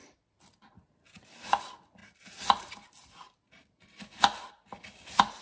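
Kitchen knife dicing apple on a wooden cutting board: irregular sharp knocks of the blade striking the board, four louder ones about a second apart with softer cuts between.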